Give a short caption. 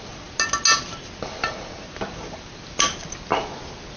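Sharp metallic clinks in irregular clusters, some briefly ringing, as a metal hand tool knocks against the valve stems and parts of an aluminium cylinder head while the valve seals are worked off.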